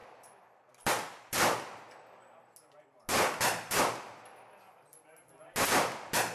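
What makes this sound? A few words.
pistol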